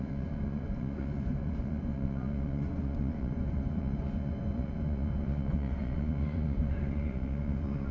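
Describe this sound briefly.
A moving NJ Transit Comet V passenger train heard from on board: a steady rumble of wheels on the rails that grows slowly louder, with a few faint clicks and a steady hum.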